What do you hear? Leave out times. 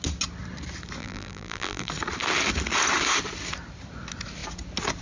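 Scattered small clicks and knocks of hands handling a Hoover WindTunnel vacuum's plastic brush roll and base, picking at debris caught at the roll's end.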